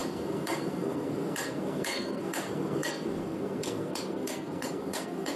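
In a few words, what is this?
hammer on anvil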